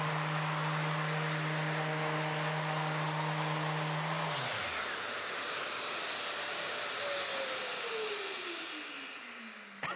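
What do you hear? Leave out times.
Maxxt brushless random orbital sander running at full speed on rough-sawn wood, with a dust extractor drawing air through its hose.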